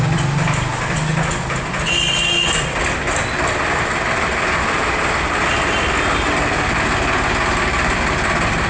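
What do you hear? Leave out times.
Tractor diesel engine running as it pulls a drinking-water tank trailer up close.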